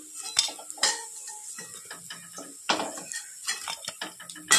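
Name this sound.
frying pan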